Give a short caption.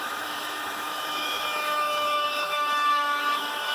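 A few faint clicks.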